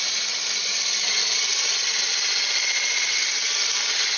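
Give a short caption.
Electric hand blender with a whisk attachment running steadily at high speed, whipping egg whites into a white foam in a stainless steel bowl.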